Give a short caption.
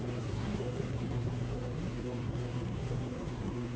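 Motorboat engine running at a steady towing speed, heard from on board, as a constant low drone. Over it runs an even rush of wake water and wind.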